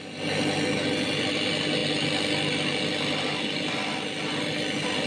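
Sanyo M-9975K radio cassette recorder's FM band hissing with static from its speakers while being tuned between stations, with a steady hum underneath.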